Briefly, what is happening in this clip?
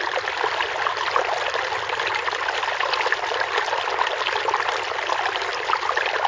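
Water running steadily into a fish tub: a continuous trickling splash with no breaks.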